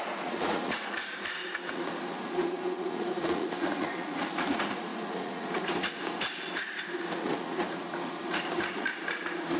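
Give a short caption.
Steady drone of paper-plant machinery, several fixed tones held throughout, under frequent irregular knocks and clatters.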